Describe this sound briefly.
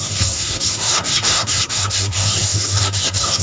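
Coarse green scouring pad scrubbing a smooth white kitchen countertop, a continuous scratchy rubbing with a couple of brief pauses. It is working off a stubborn stain loosened by a degreaser spray, with light pressure.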